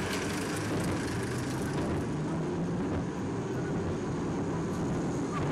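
Loud, steady rumble of a bee-themed fairground coaster car running along its steel track, picked up by a camera riding on the car, with wind buffeting the microphone.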